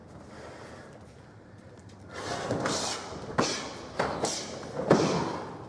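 Sharp slaps and swishes of a two-person karate kata: blocks and strikes landing and gi cloth snapping, about five in quick succession from midway on, echoing in a large hall.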